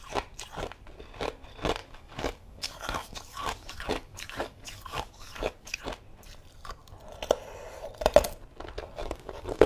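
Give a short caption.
Clear ice chunks being bitten and chewed, with rapid, dense crunching that comes in louder spells.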